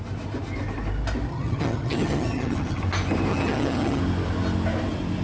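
A few sharp metal clicks and knocks, with a stretch of scraping, as a metal rod or tool is worked against an aluminum engine crankcase, over a steady low hum.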